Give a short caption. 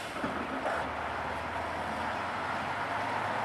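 JCB 541-70 telehandler unloading soil into a steel dump-truck body.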